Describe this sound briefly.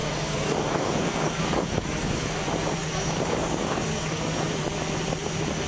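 A camera drone's propellers and motors hum steadily, with a constant high whine.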